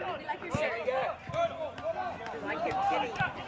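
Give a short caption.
Indistinct shouting of players and coaches across an open soccer field, with a few sharp knocks of the soccer ball being kicked.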